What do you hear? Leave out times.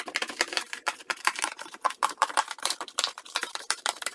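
Scissors cutting a nine-inch circle out of a coroplast (corrugated plastic) sheet: a rapid, irregular run of snips and clicks.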